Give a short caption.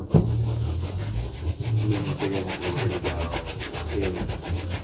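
Shoe-shine buffing.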